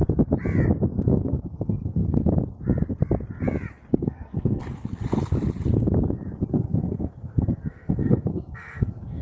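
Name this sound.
bird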